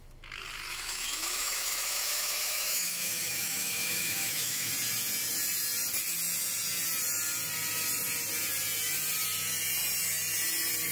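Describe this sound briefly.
Small angle grinder cutting through the steel back plate between a car's boot and cabin.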